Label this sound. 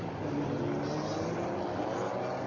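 race cars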